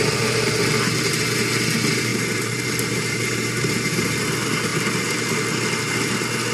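On-demand espresso burr grinder running steadily as it grinds a dose of coffee beans, with a steady motor hum that cuts off at the very end.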